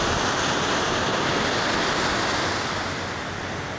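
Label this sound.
ocean surf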